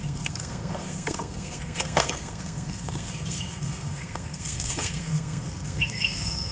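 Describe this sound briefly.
Dry, crumbly dirt rustling and trickling as hands break lumps off a block and let the powder pour into a tub, with several sharp cracks as chunks snap.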